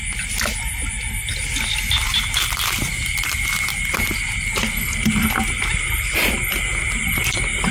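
Night insects chirring steadily in two high, even tones, over a low rumble. About seven short, sharp knocks are scattered through it.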